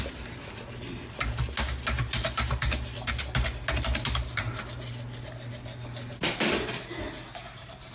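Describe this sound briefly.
Typing on a computer keyboard in clusters of quick clicks, over a low steady hum.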